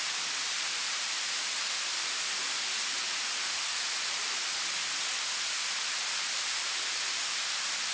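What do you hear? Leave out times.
Waterfall: thin streams of water falling down a steep rock face and splashing onto the stone, an even, steady hiss.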